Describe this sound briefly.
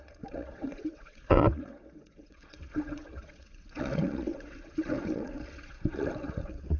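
Underwater sound picked up by a camera below the surface.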